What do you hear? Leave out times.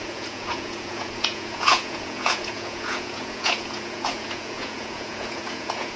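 Eating sounds: chewing and crunching of crisp fresh lettuce and glass-noodle salad.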